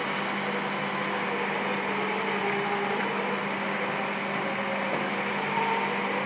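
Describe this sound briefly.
Steady mechanical drone of machinery outside.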